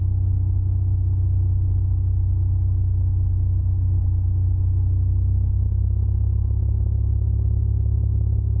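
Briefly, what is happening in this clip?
Cessna 182RG's six-cylinder Lycoming O-540 engine and propeller droning steadily as heard inside the cabin in flight.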